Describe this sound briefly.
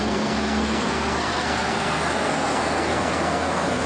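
Class 108 diesel multiple unit passing close and drawing away: its underfloor diesel engines hum under the rumble of the wheels on the track.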